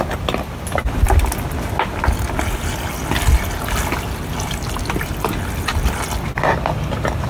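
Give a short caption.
A slotted metal spoon stirring a pot of pork and bean stew.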